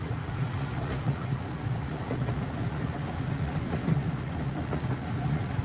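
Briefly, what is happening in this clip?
Small narrow-gauge tourist log-cart train running along its track, heard from inside its open cab: a steady low rumble of the moving car with occasional clicks.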